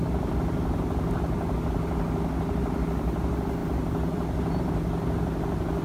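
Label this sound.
vehicle engine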